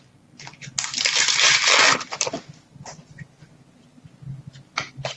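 Foil wrapper of a 2015-16 Upper Deck Series 2 hockey card pack being torn open: a crinkly tearing that starts about a second in and lasts about a second and a half. A few faint ticks of cards being handled follow.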